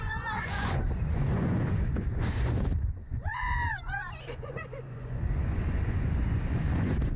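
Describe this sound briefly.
Riders screaming and laughing aboard a Slingshot reverse-bungee ride as it flings them into the air.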